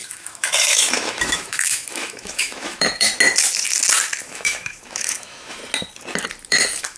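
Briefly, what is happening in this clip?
Metal spoons clinking and scraping on plates and bowls as fuchka (pani puri) shells are cracked and filled, in quick irregular clicks with a few denser, noisier stretches.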